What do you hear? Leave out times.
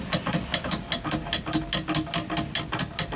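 Wooden climbing-monkey automaton working its way down a square wooden dowel.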